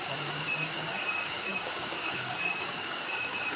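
Small waterfall splashing into a rocky pool: a steady rushing. Over it runs a steady high-pitched buzz, one note of which pulses on and off.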